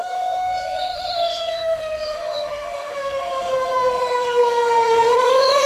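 Federal Signal 2001-DC outdoor warning siren sounding the Attack signal, a wavering tone: the pitch rises briefly, sinks slowly for several seconds, then starts climbing again about five seconds in.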